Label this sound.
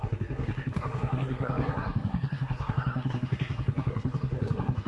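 motorcycle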